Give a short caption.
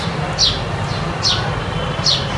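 A bulbul calling.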